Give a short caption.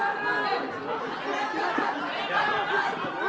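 Many people's voices overlapping in unintelligible crowd chatter.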